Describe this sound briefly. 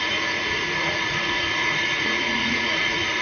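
Small DC mini water pump whining steadily as it pushes a thin stream of water, with water splashing onto the foam-covered toy tractors.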